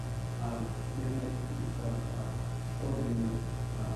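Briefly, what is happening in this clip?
Steady electrical mains hum, with faint, distant off-microphone speech coming and going over it.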